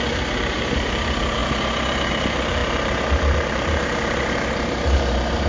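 Volkswagen T6.1 van's 2.0-litre diesel engine idling steadily, with wind buffeting the microphone now and then.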